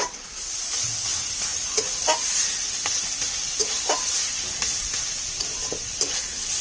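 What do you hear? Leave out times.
Young leafy greens (chhechi shak) sizzling in oil in a kadai as they cook down, with a steady hiss.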